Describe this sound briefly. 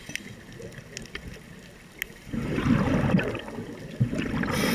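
Diver breathing through a scuba regulator underwater: a long draw of air.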